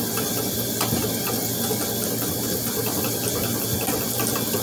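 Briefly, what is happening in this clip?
Treadle spinning wheel running: the foot pedal turns the big drive wheel and its cord spins the flyer and bobbin as wool is twisted into yarn. A steady low whir with scattered light clicks and knocks.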